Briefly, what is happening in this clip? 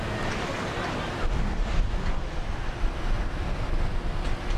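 Wind buffeting and road noise from a moving car, loud and uneven.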